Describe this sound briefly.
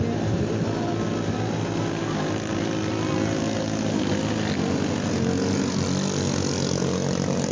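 Small-engine longtail (ketinting) racing boats running flat out, a mix of high-revving engine notes.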